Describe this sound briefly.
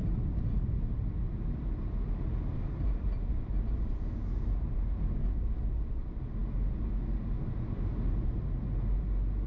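A car driving along a road: a steady low rumble of tyres on the road surface and the running engine.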